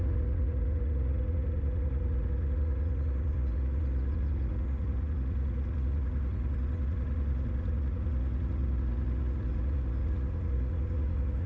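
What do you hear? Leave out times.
Narrowboat's diesel engine running steadily while under way on the canal: a deep, even drone with a steady hum above it.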